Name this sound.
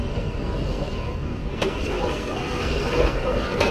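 roller coaster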